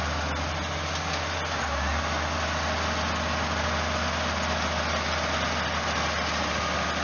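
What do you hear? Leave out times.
Diesel engine of an old Komatsu crawler bulldozer running as the dozer pushes gravel and soil.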